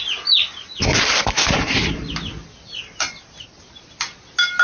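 Cobb 500 broiler chicks peeping in short falling chirps, with a loud rustling clatter about a second in and a few sharp clicks after it.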